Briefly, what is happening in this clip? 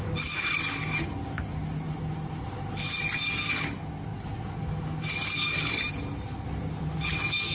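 Bandsaw cutting through a whole fish.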